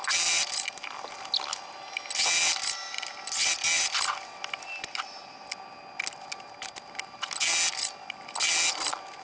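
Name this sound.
fabric handling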